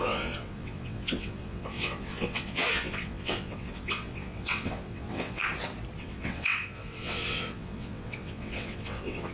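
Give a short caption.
Close-miked eating of hot wings and pizza: chewing with a string of sharp, wet lip smacks, which the eater puts down to the vinegar on the hot wings.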